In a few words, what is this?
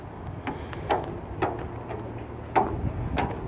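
child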